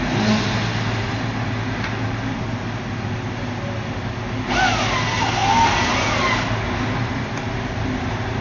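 Crane truck's engine running steadily. About four and a half seconds in, the hydraulic saw on the crane's grapple head runs for about two seconds: a whine that shoots up in pitch, dips, and rises again before it stops.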